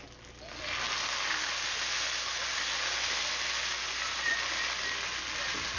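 Food sizzling in a hot frying pan on a stove, a steady hiss that starts about a second in. A short knock near the end.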